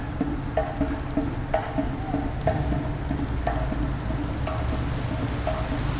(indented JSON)
{
  "title": "Wholesale District, Indianapolis, IN, USA - Indy Street Percussionist",
  "date": "2015-04-29 21:33:00",
  "description": "Binaural recording of street performer playing percussion in downtown Indianapolis. April 29, 2015\nSony PCM-M10, MM BSM-8, Audacity (normalized and fades)",
  "latitude": "39.77",
  "longitude": "-86.16",
  "altitude": "236",
  "timezone": "America/Indiana/Indianapolis"
}